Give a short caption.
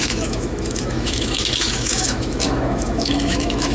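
Shell of a hard-boiled egg being cracked and peeled off by hand: faint crackling and crinkling that comes in several short bursts.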